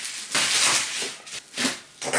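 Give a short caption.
Bubble wrap rustling and crinkling in short, irregular spells as it is pulled and peeled off a cardboard box.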